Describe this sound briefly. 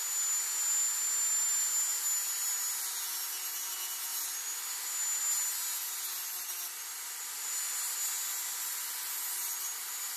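Dremel rotary tool running at speed with a sanding band, grinding against the bead of a plastic RC wheel rim to scuff and roughen it so that tyre glue will grip. Its steady high whine dips slightly now and then over the rasp of the sanding.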